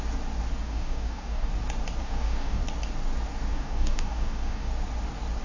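Computer mouse clicking about six times, some clicks in quick pairs, over a steady low hum.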